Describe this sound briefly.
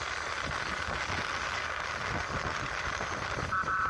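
Motorcycle on the move at night: a steady rush of engine, road and wind noise.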